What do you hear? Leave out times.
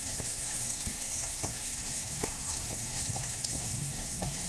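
Carom seeds (ajwain) and garlic paste sizzling in hot oil in a non-stick kadhai, with a steady high hiss, while a silicone spatula stirs them. Small clicks are scattered throughout.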